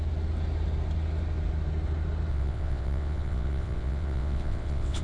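1988 Jeep Cherokee XJ's engine and exhaust droning steadily while cruising, heard from inside the cab. The exhaust pipe has a hole freshly patched with tape, and the manifolds are cracked.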